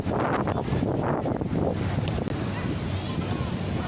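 Wind rumbling on the microphone at a football pitch, with voices shouting in the background. The sound cuts out for an instant about two and a half seconds in.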